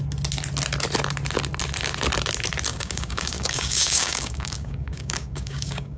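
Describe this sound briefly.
Foil booster pack of trading cards being torn open and handled.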